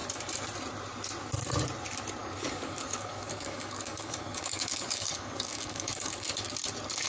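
Plastic seasoning sachet being snipped open with scissors and squeezed out over a pot of noodles: a run of small crinkles and clicks, with a heavier knock about a second in.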